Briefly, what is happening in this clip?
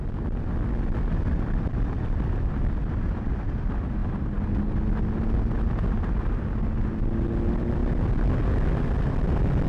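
Triumph Tiger 955i's three-cylinder engine running under way as the motorcycle picks up speed, its pitch rising a couple of times.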